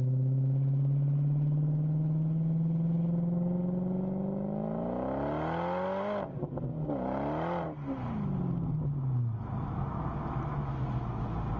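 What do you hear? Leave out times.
BMW 545i's 4.4-litre V8 through a Magnaflow exhaust under hard acceleration.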